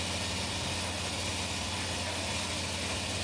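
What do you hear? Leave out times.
Glassblowing glory hole running at full heat: its burner and blower make a steady rushing noise with a low hum underneath.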